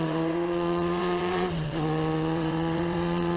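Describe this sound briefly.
Kawasaki ZX-9R inline-four sportbike engine with a Remus exhaust, heard from the rider's seat while under way.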